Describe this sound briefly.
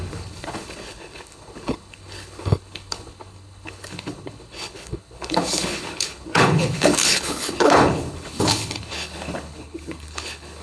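Scattered light knocks, taps and rustles of a man handling a wooden chair and table.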